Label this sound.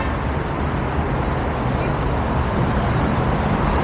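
traffic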